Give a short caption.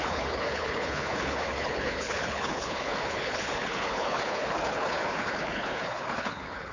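A heritage passenger train's carriages rolling past, with wheels clacking over the rail joints.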